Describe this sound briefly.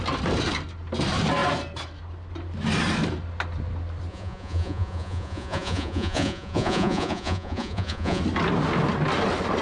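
Scrap metal clattering and scraping in irregular bursts as pieces are dragged across and thrown off a pickup truck bed, over a steady low engine hum.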